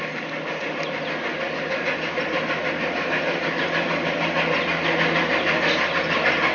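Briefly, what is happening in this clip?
Narrow-gauge steam tank locomotive, an NA-class 2-6-2T, working toward the listener with fast, even exhaust chuffs and steam hissing from its cylinder drain cocks. The sound grows steadily louder as it approaches.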